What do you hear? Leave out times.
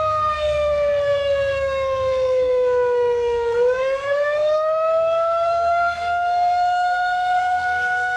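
Federal Signal 2001-SRNB rotating warning siren sounding a wavering attack signal.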